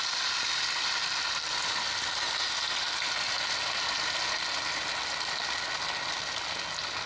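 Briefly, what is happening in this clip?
Marinated, besan-coated chicken pieces deep-frying in hot ghee.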